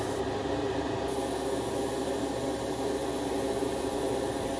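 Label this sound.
airbrush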